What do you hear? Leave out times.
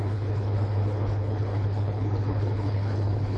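Large engine running with a steady, unchanging low drone.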